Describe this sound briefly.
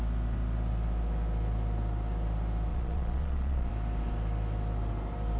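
Cat 306 mini excavator's diesel engine running steadily under load while it digs, heard from the operator's seat, with a whine that comes and goes several times over the steady engine note.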